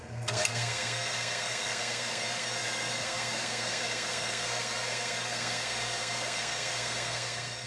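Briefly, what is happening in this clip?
Metal-turning lathe running and cutting a small metal part, a steady whirring hum with a hiss of cutting.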